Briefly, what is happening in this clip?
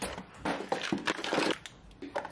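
Small objects clattering and knocking as a cluttered wooden junk drawer is emptied.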